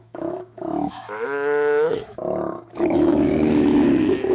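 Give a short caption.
Steller sea lions on a haul-out calling.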